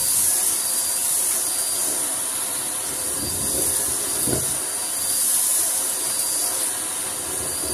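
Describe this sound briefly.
Numatic James cylinder vacuum cleaner running steadily with a high whine, its floor tool sucking a pile of dust, fluff and grit off carpet, with scattered clicks as debris goes up the hose.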